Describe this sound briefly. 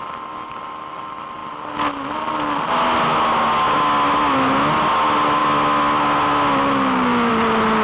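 Honda CB500 parallel-twin race engine heard from onboard at speed, with wind noise, its note changing in steps a few times down a straight.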